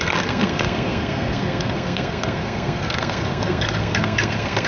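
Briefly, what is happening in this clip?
A cat lapping broth and chewing food from a metal dish at close range.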